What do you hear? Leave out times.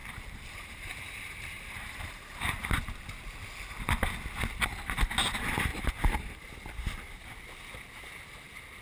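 F-22 trimaran sailing under spinnaker, a steady rush of water and wind on the microphone.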